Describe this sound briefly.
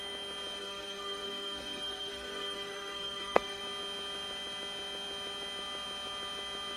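Steady electrical hum on the radio audio line, made up of many steady tones.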